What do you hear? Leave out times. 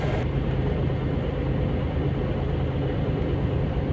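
Boat engine running steadily with a low hum, heard from on board.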